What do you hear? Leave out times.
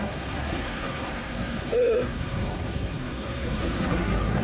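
Electric tram running on its rails, heard from on board: wheels clicking and the car rattling, slowly getting louder.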